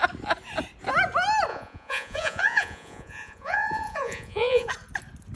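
Excited, high-pitched voices exclaiming and laughing in short wordless bursts.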